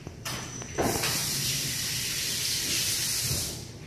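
A steady hissing noise that rises about a second in and holds evenly until it stops shortly before the end.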